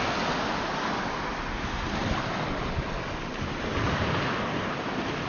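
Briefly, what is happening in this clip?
Small waves breaking and washing up a shingle beach.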